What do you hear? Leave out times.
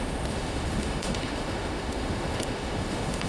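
Bundled spruce-twig torch burning with a faint crackle.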